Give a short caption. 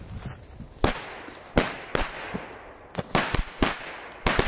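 A pile of leftover Korsar-1 firecrackers, relit after failing to go off in a machine-gun belt, exploding.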